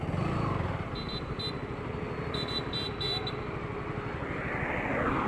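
KTM Duke 200 single-cylinder motorcycle engine running as the bike pulls away, mixed with steady wind and road noise. Several short high beeps come from the traffic between about one and three and a half seconds in.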